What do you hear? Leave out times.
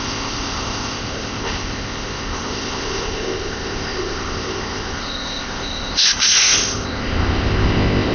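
Van tyre being inflated with a fuel-station air hose, over a steady low hum.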